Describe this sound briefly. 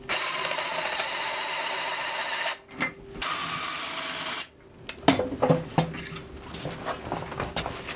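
Power drill boring an extra-long bit through a 6x6 hemlock timber in several loud runs, broken by short pauses, its pitch wavering under load. Later a socket ratchet clicks rapidly as a nut is tightened on threaded rod.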